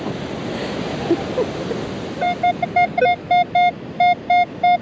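Wind and surf noise, then from about halfway in the Minelab Equinox 800 metal detector repeatedly gives a short high beep, about three to four a second, as its coil is swept over a buried target. The reading is in the high 20s, the signal of a coin, a quarter.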